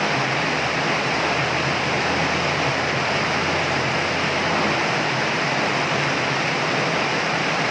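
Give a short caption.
Steady rush of shallow water spilling over a low concrete step, an even, unbroken splashing.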